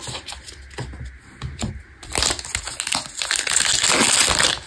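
Foil wrapper of a Magic: The Gathering booster pack being torn open and crinkled, starting about two seconds in and loudest near the end, after a few faint ticks.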